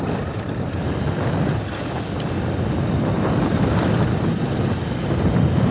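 Wind rushing over the microphone of a moving Bajaj Pulsar 220F motorcycle, with its single-cylinder engine running underneath as the bike rides along.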